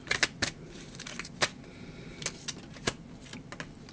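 Tarot cards handled and shuffled by hand, making a series of irregularly spaced sharp clicks and snaps as a card is drawn and laid down.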